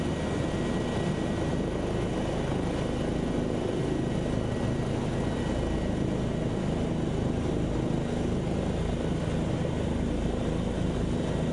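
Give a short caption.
OH-58 Kiowa helicopter's turboshaft engine and rotor running steadily at close range, heard from the cockpit: a loud, dense rotor noise under a thin, high turbine whine.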